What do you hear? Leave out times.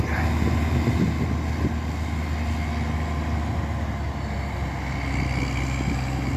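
Diesel engine of a PistenBully 600 snow groomer running steadily under load as the tracked machine pushes snow with its front blade, with the rattle of its tracks over the snow.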